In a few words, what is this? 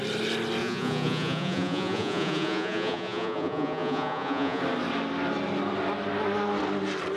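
race car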